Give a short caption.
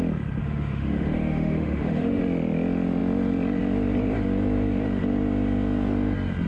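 Dirt bike engine under way on a rough trail, its pitch rising and falling as the throttle is opened and shut, easing off briefly several times, with rattling from the bike over the bumps.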